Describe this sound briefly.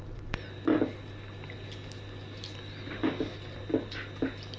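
Hand squishing a raw fish fillet into a wet spice-and-garlic marinade in a glass bowl.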